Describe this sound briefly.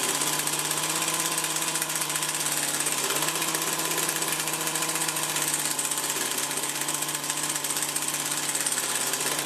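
Half-inch-drive pneumatic impact wrench hammering continuously on a stubborn bolt, run at low speed.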